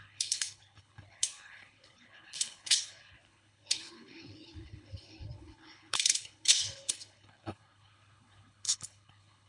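Hand crimping pliers clicking as they are squeezed to crimp a terminal onto a wire. Sharp clicks come in small clusters, the loudest group about two thirds of the way through.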